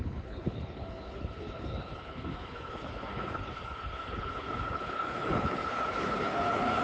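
Seibu 30000 series electric train pulling away from the platform, its traction motors giving a steady high electric whine that grows louder as it gathers speed, with further tones rising in pitch near the end.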